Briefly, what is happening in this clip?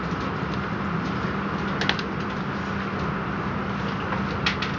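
Inside a passenger car of a regional train rolling slowly along a platform: a steady running rumble and hum, with a few short sharp clicks and creaks scattered through it.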